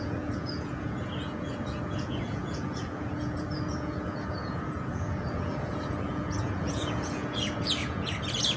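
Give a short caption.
Small birds chirping.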